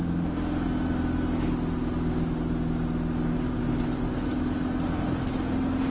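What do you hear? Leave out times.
Alexander Dennis Enviro200 single-deck bus heard from inside the saloon.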